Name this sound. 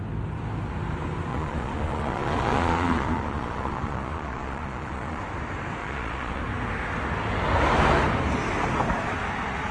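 car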